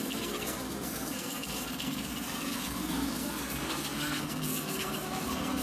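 Teeth being brushed with a manual toothbrush and toothpaste: steady scrubbing of the bristles.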